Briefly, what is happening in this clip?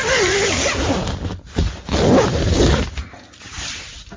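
Door zipper of a Napier Sportz Camo truck tent being pulled open in two long zips, with a shorter one after them.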